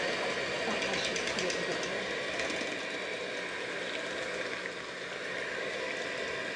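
Electric hand mixer running steadily, its beaters churning raw ground meat and beef consommé in a stainless steel bowl.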